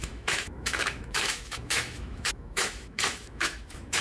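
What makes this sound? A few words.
clicks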